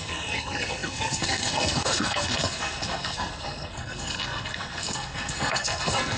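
Dog giving a few short, sharp yelps, the loudest about five and a half seconds in.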